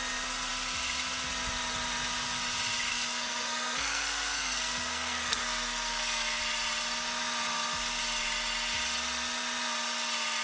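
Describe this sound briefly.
Electric drill spinning a three-stone cylinder hone inside an engine cylinder: a steady motor whine over the scraping hiss of the oiled stones on the bore wall, knocking the glaze off the cylinder.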